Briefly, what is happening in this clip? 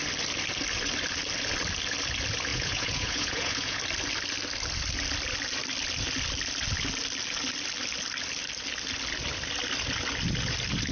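Thin water jets from a concrete frog fountain's spouts trickling and splashing steadily into the water of its concrete basin, with a low rumble at a few points.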